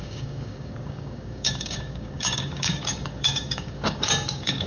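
Light metallic clinks, about eight at uneven intervals after a quiet second and a half. The bolts and metal bonnet of a Kimray 30 HPG pressure pilot knock against the housing flanges as the bonnet is lowered over the spring and the bolts are set through the holes.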